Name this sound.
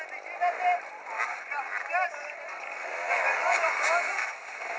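motorcycle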